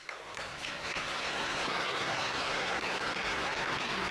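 Audience applauding, the clapping building up within the first second and then holding steady.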